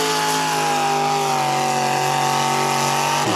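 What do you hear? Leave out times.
Modified pulling tractor's engine running at a steady, fast idle.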